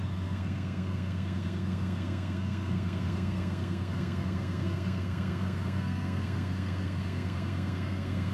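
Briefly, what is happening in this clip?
Dewulf RA 3060 self-propelled potato harvester at work, its engine and machinery running at a steady low drone while lifting potatoes.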